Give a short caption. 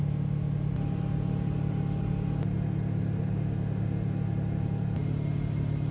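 Cabin noise of a Boeing 777-300ER airliner.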